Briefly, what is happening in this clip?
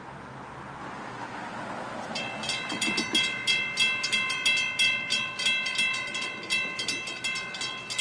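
Railroad grade-crossing warning bell ringing in rapid, evenly spaced strikes while the signals flash and the gate arms lower.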